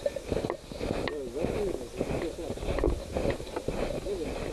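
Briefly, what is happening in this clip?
Walking through snow with a body-worn camera: footsteps and the rubbing and knocking of a backpack and its gear against the microphone, with people's voices.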